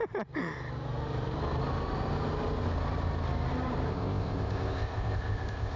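Yamaha MT-07 motorcycle's parallel-twin engine running steadily while the bike rides along, its steady note setting in about half a second in.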